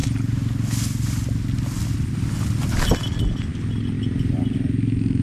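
A motorcycle engine running at a steady speed, with a brief sharp sound about two and a half seconds in.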